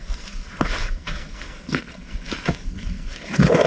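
Boots scuffing and stepping on a bare rock slab, with a few sharp clicks of gear being handled. A louder rustle comes near the end.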